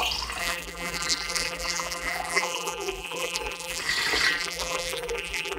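Liquid pouring in a thin stream from a tilted glass jar into a plastic funnel and trickling through it into a glass jar below.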